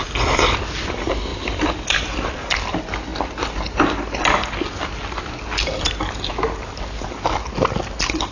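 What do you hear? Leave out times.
Several people chewing and biting into fresh leaf wraps of lettuce and perilla with rice and duck bulgogi, the leaves crunching, amid scattered clicks of chopsticks against bowls and plates.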